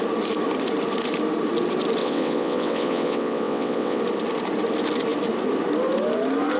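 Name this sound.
siren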